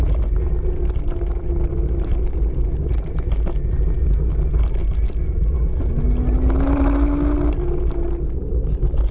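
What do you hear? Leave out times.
Kaabo Wolf King GT electric scooter riding, with heavy wind rumble on the microphone.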